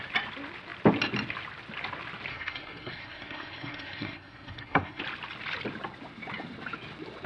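Scattered light clinks and knocks, like dishes and cutlery at a breakfast table, over the steady hiss of an old film soundtrack.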